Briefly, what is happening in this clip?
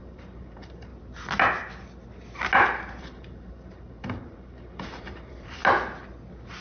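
Chef's knife chopping on a bamboo cutting board.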